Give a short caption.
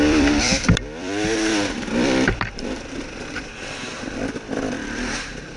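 Off-road dirt bike engine running and revving up and down in several bursts, with a few sharp knocks and clatter.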